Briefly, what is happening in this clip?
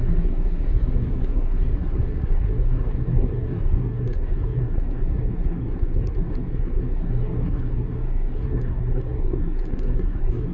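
Steady low rumble of a car driving at highway speed on a wet road, tyre and road noise, with faint scattered ticks.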